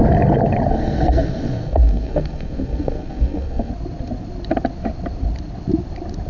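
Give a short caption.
Scuba diver breathing through a regulator underwater.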